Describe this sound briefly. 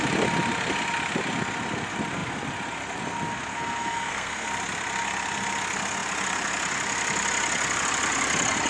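Diesel tractor engine running.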